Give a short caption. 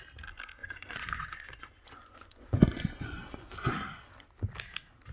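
Close crunching and crinkling in irregular bursts as someone eats a snack and handles its packaging.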